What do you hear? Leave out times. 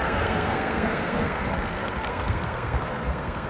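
Wind buffeting the microphone of a bicycle handlebar camera while riding, over road noise. Cars pass close by.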